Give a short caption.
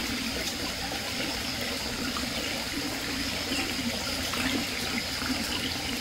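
Shallow stream water trickling steadily over a muddy, stony bed, with a few faint short high chirps now and then.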